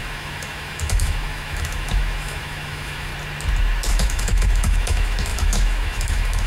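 Typing on a computer keyboard: a few scattered keystroke clicks, then a denser run of keystrokes in the second half.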